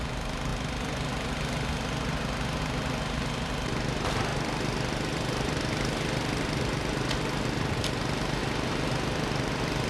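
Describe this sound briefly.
A motor engine running steadily, a low even drone, with a few faint clicks over it.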